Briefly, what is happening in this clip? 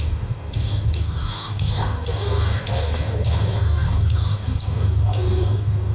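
Computer mouse clicking in irregular clusters as charts are switched and scrolled, over a steady low hum.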